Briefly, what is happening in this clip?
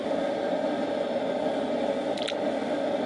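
Steady watery, bubbling liquid noise.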